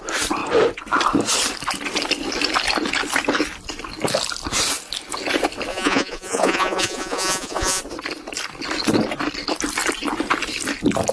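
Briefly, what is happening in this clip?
Close-miked wet eating sounds: a dense, continuous stream of mouth smacks, chewing and slurping of noodles and a soft cream-topped dessert, starting after a moment's silence.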